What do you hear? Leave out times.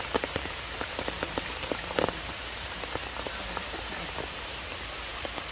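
Steady rain falling on broad leaves and wet stone, a continuous hiss scattered with many small drop ticks.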